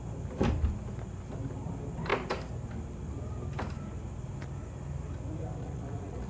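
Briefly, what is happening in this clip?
A handful of sharp clicks and knocks over a steady low background rumble.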